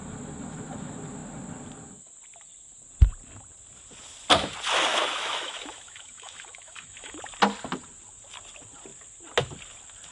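A cast net thrown from a boat. A steady low rumble stops about two seconds in, a sharp thump follows, then the weighted net lands on the river with a splash lasting about a second. A few sharp knocks come near the end as the net is hauled up against the boat's hull.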